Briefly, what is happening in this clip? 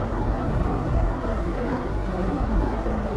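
Steady rush of a fast-flowing mountain creek over rocks.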